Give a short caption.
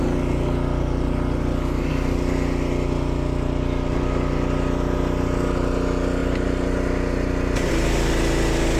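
Honda GP160 single-cylinder petrol engine running steadily, driving the pressure washer's pump.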